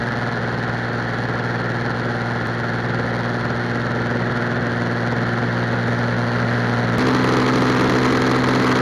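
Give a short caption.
Single-engine light aircraft's engine and propeller droning steadily in flight, with wind rushing over the microphone.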